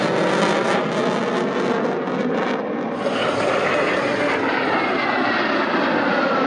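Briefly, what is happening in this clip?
Jet noise from a Eurofighter Typhoon's twin EJ200 turbofans during a display pass: a loud, continuous rushing with slow falling sweeps in pitch as the jet moves past.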